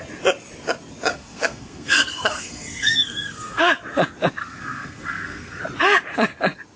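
Elderly woman laughing heartily in a run of short, rapid bursts, with louder whoops of laughter about three and a half and five and a half seconds in.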